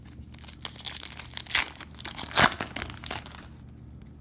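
Foil Bowman trading-card pack being torn open by hand: the wrapper crinkles, with several louder tearing rips about two seconds in, then the noise stops.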